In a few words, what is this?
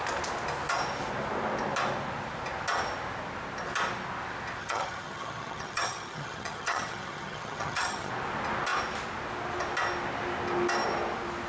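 clock movement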